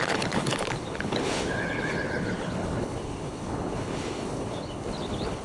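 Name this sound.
plastic bag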